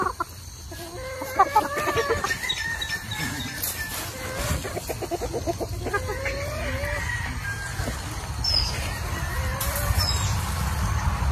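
Gamefowl chickens clucking: a series of short clucks with a few longer, drawn-out calls in between.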